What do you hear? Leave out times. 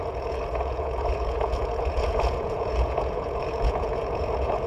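A bicycle rolling along a paved road, heard from a handlebar-mounted camera: a steady road and tyre rumble with rattling.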